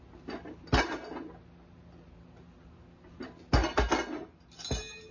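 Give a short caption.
Weight plates on a loading pin and the chain linking them to curl handles, clinking and clanking with each repetition of a curl.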